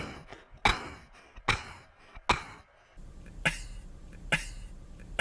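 A man's short, breathy laugh: single huffs repeated at an even pace, just under one a second, seven in all with a short pause near the middle. A low hum runs under the later huffs.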